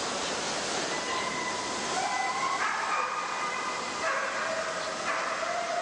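A dog howling in long held notes that jump up and down in pitch every second or so, starting about a second in, over the steady din of a crowded exhibition hall.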